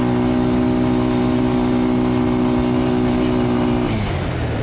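Quad bike engine running at steady high revs, with the pitch dipping slightly and turning uneven about four seconds in.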